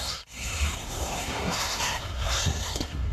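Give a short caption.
Wind buffeting the microphone: an uneven low rumble with a light hiss above it, broken by two brief drop-outs.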